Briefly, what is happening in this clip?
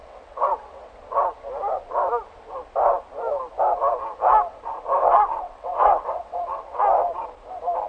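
Barnacle geese calling from a roosting flock.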